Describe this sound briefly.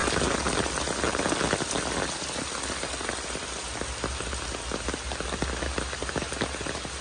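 Heavy rain falling steadily: a dense hiss of countless drops.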